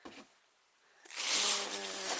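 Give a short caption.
Hands rustling through shredded paper packing filler in a cardboard box.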